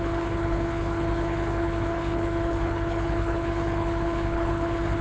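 Steady hum with one constant mid-pitched tone over a low buzz and faint hiss, unchanging throughout.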